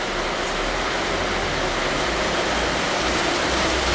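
Steady, even background hiss with no distinct event in it.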